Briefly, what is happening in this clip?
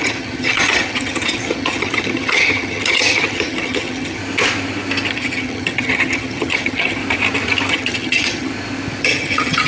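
Irregular clicks, taps and knocks of hands handling the opened projector's plastic housing, wire connectors and circuit board during disassembly, over a steady low hum.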